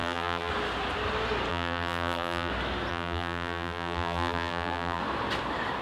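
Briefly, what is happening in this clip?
Steady, loud background noise with a low hum underneath and faint voices in it, with a few light clicks.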